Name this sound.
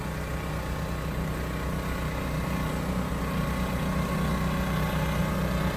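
engine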